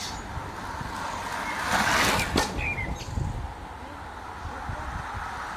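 Wind buffeting the microphone outdoors, an uneven low rumble, with a few short bird chirps and one sharp click about two seconds in.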